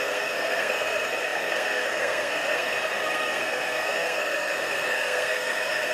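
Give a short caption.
Embossing heat tool running steadily, a rush of blown hot air with a faint steady hum, melting gold embossing powder on a cardstock tag.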